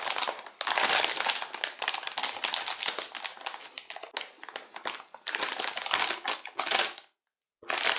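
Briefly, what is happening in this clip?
Crinkling of a metallised anti-static plastic bag as a graphics card is worked out of it by hand, in four long stretches broken by short silent gaps.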